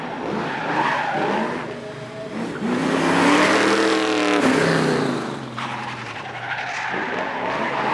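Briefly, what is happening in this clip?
Ford XY Falcon race car's engine revving hard, its pitch climbing and dropping back several times through gear changes and braking, with tyres squealing in the corners.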